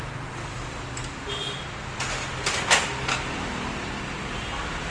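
A handful of sharp clicks and knocks as the plastic and metal side cover panel of a Canon iR copier is handled at its screws. The loudest knock comes about three seconds in, over a steady low hum.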